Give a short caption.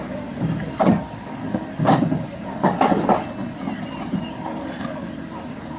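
Insects chirping in a steady, rapid, evenly pulsed high trill.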